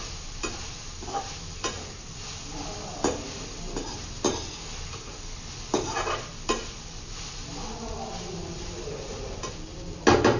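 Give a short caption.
Slotted metal spatula stirring poha (flattened rice) in a metal kadhai over a low flame: irregular scrapes and clinks of the spatula on the pan over a steady sizzle.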